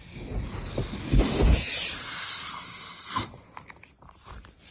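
Air hissing out of a latex balloon as it deflates, cutting off abruptly about three and a half seconds in, with a couple of low thumps in the middle.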